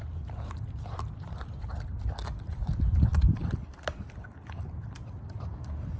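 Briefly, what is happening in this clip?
A pit bull chewing and crunching on a whole raw chicken, a string of sharp cracks and clicks as it bites.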